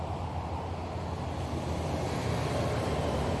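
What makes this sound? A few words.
rumble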